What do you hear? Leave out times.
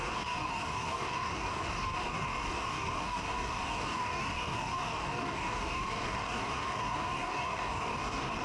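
A carrier fighter jet's jet engines run with a steady high whine.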